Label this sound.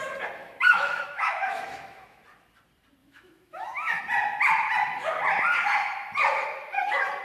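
dog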